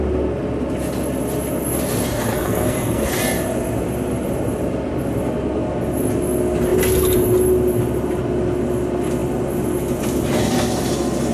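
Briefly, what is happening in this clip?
Cat 311 excavator's engine and hydraulic flail mower head running steadily, heard from inside the cab. Several short, louder rasping spells come as the flails chew into brush and soil.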